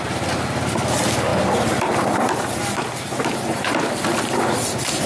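A knife cutting through fish on a thick wooden chopping block, knocking sharply against the wood about half a dozen times at irregular intervals, over a steady low background hum.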